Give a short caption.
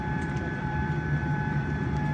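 Cabin noise inside a Boeing 787-10 on the ground just after landing.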